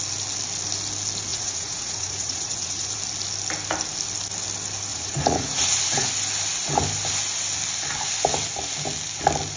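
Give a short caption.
Diced tomatoes and green chillies sizzling in hot oil in a frying pan.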